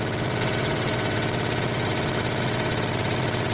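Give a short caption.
Citroën 2CV's air-cooled flat-twin engine running, fitted with a newly replaced cooling fan.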